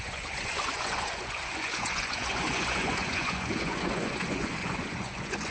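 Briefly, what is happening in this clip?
Wind rumbling on the microphone over small waves lapping against a rocky lakeshore, a steady noise with no clear pitch.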